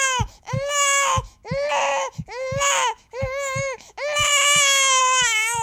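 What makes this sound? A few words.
baby crying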